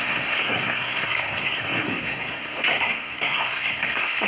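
Sliced onions sizzling as they fry in hot refined vegetable oil, a steady hiss, with two sharp knocks about three seconds in.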